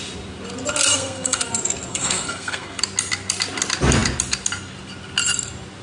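Brass seven-lever padlock being handled: a string of sharp metallic clicks as the key is worked in the lock, then keys clinking in the hand, with a dull thump about three and a half seconds in.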